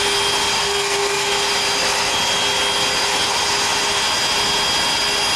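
Router motor on a CNC Shark machine running steadily, with a constant hum and one held tone. The bit spins clear of the wood on a first pass that cuts nothing.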